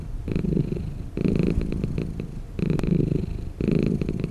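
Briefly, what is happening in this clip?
Domestic cat purring close up.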